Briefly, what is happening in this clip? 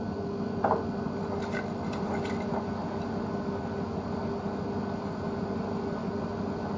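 Blomberg WNF9448 front-loading washing machine tumbling a wet dog blanket through a fabric-softener rinse: a steady motor hum with two held tones over the sound of the turning drum.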